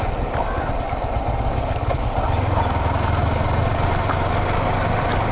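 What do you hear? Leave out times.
Yamaha R15 V4's single-cylinder engine running steadily as the motorcycle rides along.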